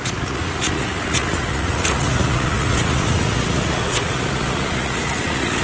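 Knife slicing green fruit and tapping the cutting board, sharp ticks about twice a second, over a steady rumble of passing traffic that swells in the middle.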